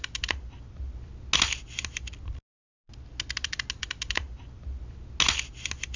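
Camera shutter firing in rapid bursts, about ten frames a second, in four short runs of under a second each; two of the runs open with a louder click.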